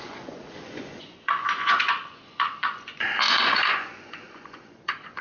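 A few short metallic clicks and clinks from hand work on the bolts at the transaxle's bell housing, the loudest about three seconds in.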